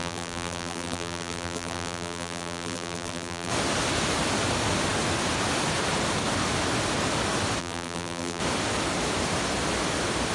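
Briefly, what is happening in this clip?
Rushing mountain stream: white water tumbling over boulders and churning into a rock pool, a steady, even rush.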